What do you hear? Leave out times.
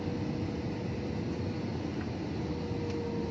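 Jet airliner cabin noise on final approach: steady engine and airflow noise with a faint tone gliding slowly lower.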